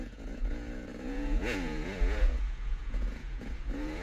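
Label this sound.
dirt bike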